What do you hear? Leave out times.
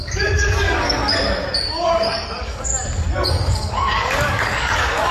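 Volleyball rally in a large echoing gym: repeated sharp slaps of the ball being hit and bouncing on the hardwood court, among players' shouts and calls.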